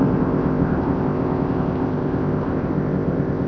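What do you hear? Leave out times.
Supercharged alcohol-burning engine of a jet drag boat idling steadily, with water washing along the hull.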